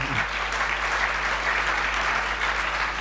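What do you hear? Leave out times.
Audience applauding.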